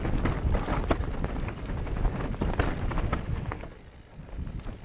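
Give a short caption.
Mountain bike rolling fast down a rough dirt trail: tyres rattling over stones and roots, with frequent clicks and knocks from the bike, over a low rumble of wind on the action camera's microphone.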